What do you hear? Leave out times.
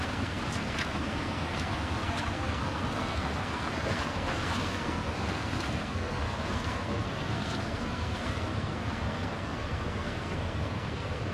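Mountain stream running over rocks: a steady rush of flowing water with occasional small splashes.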